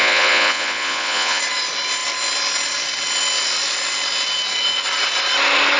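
Evolution R255SMS 10-inch sliding mitre saw with a 2000 W motor running at full speed, its blade cutting through a 1.5-inch ABS plastic pipe from about half a second in until near the end, when the blade runs free again.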